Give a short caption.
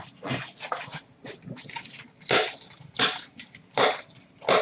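Hockey card packs torn open by hand: bursts of tearing and crinkling packaging, with many short rustles and taps as the cardboard and cards are handled.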